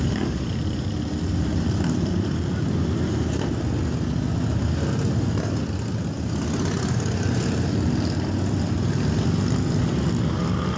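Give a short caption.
A steady stream of motorcycles riding past one after another, engines running continuously and swelling as each bike goes by, with the odd car and a motorhome passing among them.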